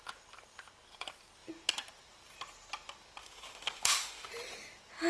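Scattered light clicks and taps of plastic toys being handled on a tabletop, with a short rustle about three and a half seconds in and a brief vocal sound near the end.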